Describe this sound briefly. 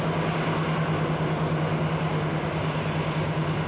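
Boeing 737-700 jet engines running loud and steady at close range, with a strong low hum under the jet noise.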